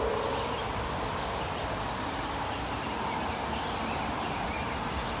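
Steady outdoor background noise, an even hiss with no distinct event, and a brief tone lasting about half a second just after the start.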